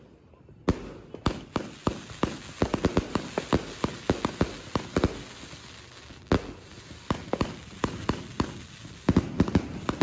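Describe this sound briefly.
Dark Knight 110-shot consumer firework cake firing: a rapid, dense string of sharp shots and aerial bursts with crackle.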